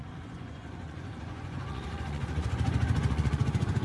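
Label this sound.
vehicle engine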